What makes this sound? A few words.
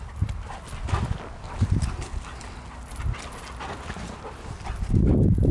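dog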